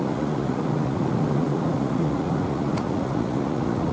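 Kintetsu 12200 series electric train running slowly in the distance, a steady low rumble with a faint hum. A single sharp click about three seconds in.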